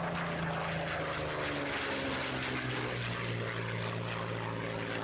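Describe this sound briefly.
Propeller aircraft engine droning steadily.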